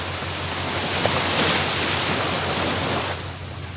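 Small sea waves breaking and washing up a sandy shore. The wash swells to its loudest about one and a half seconds in, then falls away a little after three seconds.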